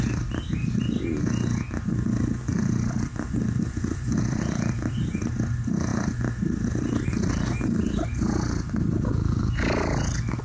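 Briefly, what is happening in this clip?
A Norwegian Forest Cat purring close to the microphone, a continuous low rumble that swells and eases with its breathing.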